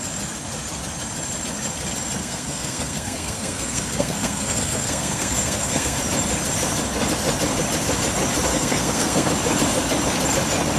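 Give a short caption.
A small narrow-gauge steam locomotive and its coaches pass by.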